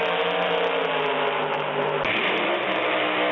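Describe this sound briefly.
Drag racing cars launching and running down the strip at full throttle.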